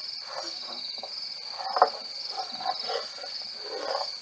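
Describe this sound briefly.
Night insect chorus trilling steadily at a high pitch.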